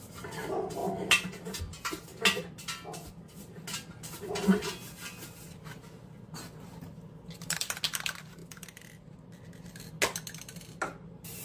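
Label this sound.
hiss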